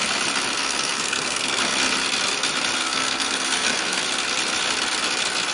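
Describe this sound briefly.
Light clicks and handling noise.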